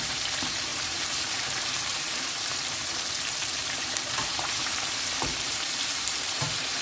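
Flour-coated chicken wings deep-frying in hot oil in a wok on medium heat: a steady, even sizzle with a few faint clicks.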